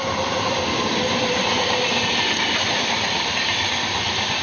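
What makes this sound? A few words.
train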